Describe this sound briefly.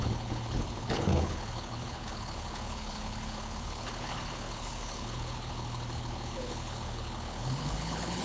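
Republic Services automated side-loader garbage truck.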